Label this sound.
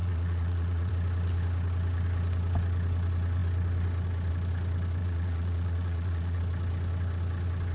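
car engine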